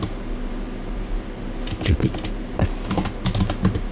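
Keystrokes on a computer keyboard: scattered key presses at an uneven pace, with a couple of louder taps about two and three seconds in.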